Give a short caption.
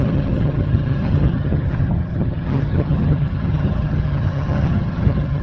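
Small 5 hp outboard motor running as an aluminium dinghy motors through choppy water, with water splashing against the hull and wind on the microphone.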